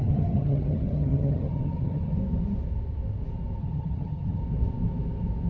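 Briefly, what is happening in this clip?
BART Rohr B2 rapid-transit car running, its Adtranz 1507C traction motors whining over the rumble of wheels on rail.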